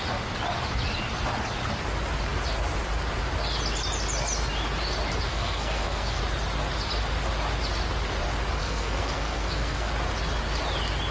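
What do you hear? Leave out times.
Night-time chorus of calling insects.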